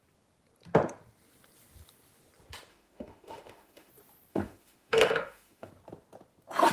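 Hands handling a cardboard trading-card blaster box on a tabletop: a string of irregular knocks and short rubs, about half a dozen over several seconds.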